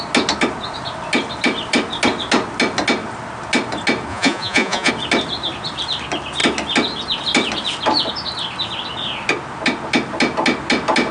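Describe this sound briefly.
Hand-tool work on a Jeep Wrangler JK's shock mount.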